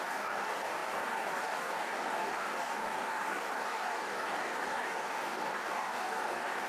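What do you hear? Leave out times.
Shallow stream running over stones: a steady, even rush of water.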